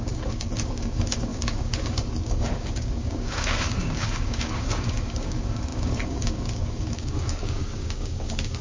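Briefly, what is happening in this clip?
Wood fire crackling in a clay-and-stone fireplace, with a steady low rumble of the burning fire.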